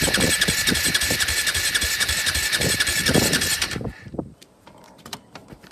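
2009 KTM 450 SX quad's electric starter cranking the single-cylinder engine with the choke on for about four seconds, without it firing because the fuel tap is shut. The cranking stops abruptly, followed by a few faint clicks.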